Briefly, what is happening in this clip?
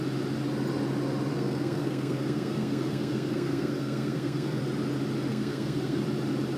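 John Deere combine harvester running steadily while harvesting wheat: a constant low drone that holds the same pitch throughout.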